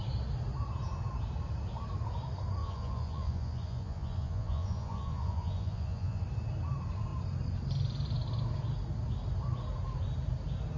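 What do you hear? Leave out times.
Birds calling.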